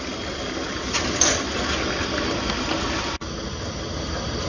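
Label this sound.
boiling pot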